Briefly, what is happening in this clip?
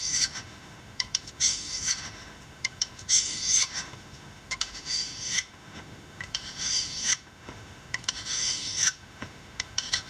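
Knife blade stroked across a wetted Fjällkniven DC4 pocket whetstone.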